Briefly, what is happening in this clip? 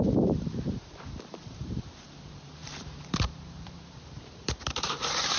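Footsteps on grass and cloth rustling close to the microphone.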